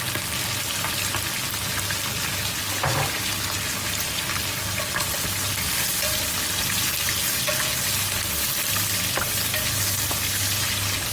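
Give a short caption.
Pork, onion and tomato frying in a pot: a steady sizzle with frequent crackles.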